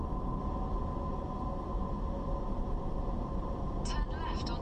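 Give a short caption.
Steady low road and engine rumble of a car driving, heard from inside the cabin through a dashcam, with a constant whine underneath.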